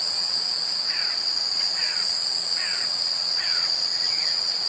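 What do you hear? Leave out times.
A steady, high-pitched insect chorus trilling without a break.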